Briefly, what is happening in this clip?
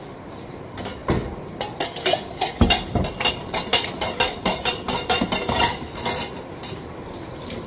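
Kitchen utensils and containers clinking and knocking while a drink is prepared.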